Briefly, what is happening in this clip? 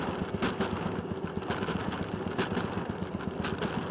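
Small engine of a railroad speeder (track motorcar) running steadily as it travels along the rails, with a fast, even pulsing beat.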